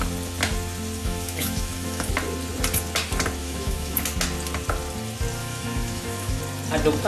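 Tofu and egg sizzling in a stainless steel frying pan, with a few sharp clicks and scrapes of a slotted spatula against the pan as it is stirred.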